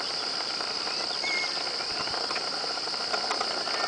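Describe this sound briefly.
Steady, high-pitched drone of insects.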